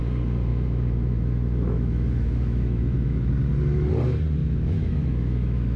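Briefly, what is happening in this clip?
Sport motorcycle engine running at low revs as the bike rolls slowly, steady throughout.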